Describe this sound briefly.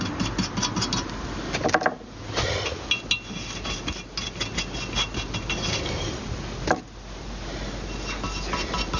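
Hand work on engine parts: metal pieces and tools clinking, scraping and knocking irregularly over a low hum.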